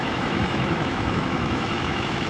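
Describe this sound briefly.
Several vintage tractor engines running faintly at a distance, slowly fading as the tractors drive away.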